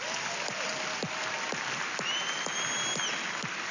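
A large audience applauding, with scattered sharp claps standing out close by. Someone in the crowd gives a long, high whistle a little after two seconds in.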